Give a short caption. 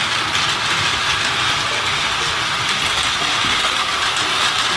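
Battery-powered Plarail toy train running on plastic track: the steady whine of its small electric motor and gears, with a fast clicking rattle of wheels and wagons over the track.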